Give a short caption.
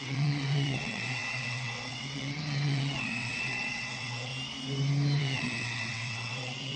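Worx WG441E cordless 20 V multibrush: a few handling clicks.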